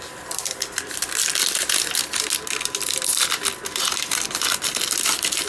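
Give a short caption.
Foil wrapper of a 2020 Panini Mosaic football card pack being torn open and crinkled by hand.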